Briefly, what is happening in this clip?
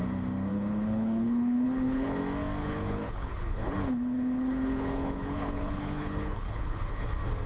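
1986 Porsche 911 race car's air-cooled flat-six engine, heard from inside the cockpit, pulling hard around the track.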